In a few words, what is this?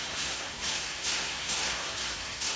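cage bars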